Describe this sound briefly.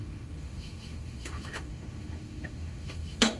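Hand wrench working bolts on a jet boat pump's steering and reverse-bucket linkage: about twenty irregular sharp metallic clicks and clinks of steel tools and fasteners.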